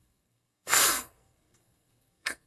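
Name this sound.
human breath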